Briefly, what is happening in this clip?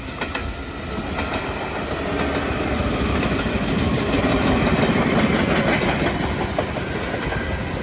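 Two coupled DSB class ER electric multiple units approaching and passing along the platform.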